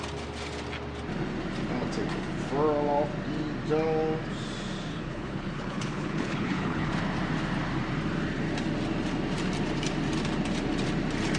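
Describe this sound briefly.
Aluminium foil crinkling and crackling as it is peeled back off a foil pan of seafood boil, over a steady hum.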